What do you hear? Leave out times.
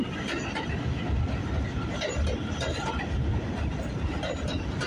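New York City subway train running past the platform: a steady rumble of wheels on rail, with irregular clicks as the wheels cross rail joints.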